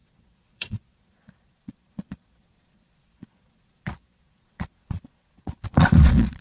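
Scattered small clicks and taps as a record player's tonearm is handled and set back on its rest, with no record playing. A loud noisy scrape of handling noise comes about six seconds in, and a shorter one near the end.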